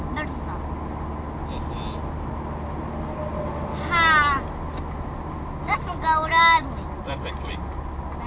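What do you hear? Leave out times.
Steady low drone of a car's engine and tyres at motorway speed, heard inside the cabin, with a few short high-pitched voice sounds now and then.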